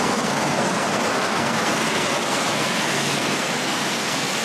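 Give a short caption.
Ocean surf.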